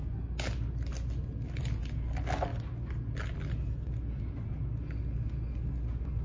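Plastic food packaging crinkling and crackling in the hands in a few short bursts as a pouch of tteok rice cakes is opened and emptied into a paper cup, the loudest burst about two and a half seconds in. A steady low hum runs underneath.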